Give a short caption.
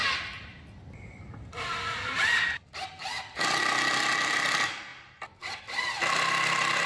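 Cordless drill/driver driving screws into 2x4 lumber.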